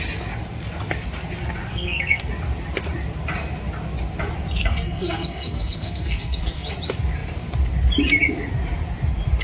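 Birds calling: a couple of short chirps, and about halfway through a fast trill of a dozen or so high notes lasting about two seconds, over a low steady rumble.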